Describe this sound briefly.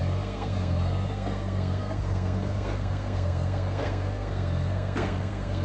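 Kubota U15 mini excavator's three-cylinder diesel engine running steadily.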